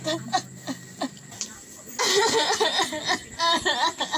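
A young woman's acted laughter as a madwoman, in short scattered bursts with a louder run of laughs about two seconds in.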